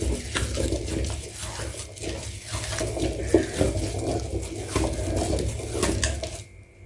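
Heavy stone pestle of a traditional Kerala aattukallu stone grinder being turned by hand in its stone basin, grinding wet white batter: a continuous low rumble with scraping, small knocks and wet squelches. It stops suddenly near the end.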